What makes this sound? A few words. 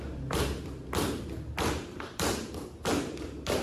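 footsteps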